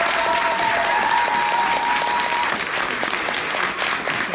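Audience applauding as panel guests take the stage: dense, steady clapping from a large crowd, with a few long high-pitched cries held over it for the first two to three seconds.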